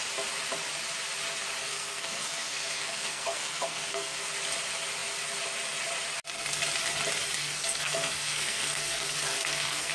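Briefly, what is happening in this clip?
Chopped green chillies, curry leaves and ginger-garlic paste sizzling in sesame oil in a nonstick wok while being stirred with a wooden spatula.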